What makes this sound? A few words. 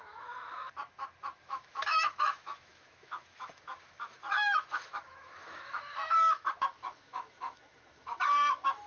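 chicken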